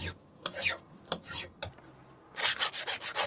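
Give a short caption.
Hand file strokes scraping down a weld spot on a cast-iron vise body, a series of separate strokes.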